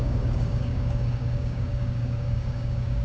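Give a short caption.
A low, steady background hum with a faint, constant higher tone over a light hiss. Nothing starts or stops.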